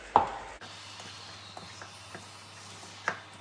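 A hand mixing and kneading minced chicken patty mixture in a bowl: a few sharp knocks against the bowl, the loudest about half a second in and another near the end, with faint ticks between.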